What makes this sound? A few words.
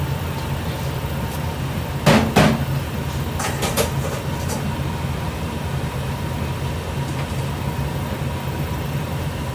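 pot lid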